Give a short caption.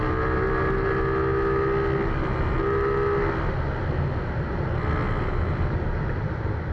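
Tuned Yamaha scooter engine, fitted with a big-valve head and racing cam, opened to full throttle.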